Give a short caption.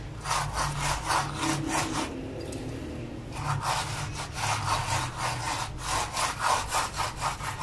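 Red silicone pastry brush stroking oil and red pepper sauce over a lavash flatbread.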